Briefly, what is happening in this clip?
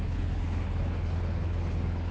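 Piper Cherokee's freshly overhauled four-cylinder Lycoming engine and propeller droning steadily in cruise, heard inside the cabin, during its break-in run.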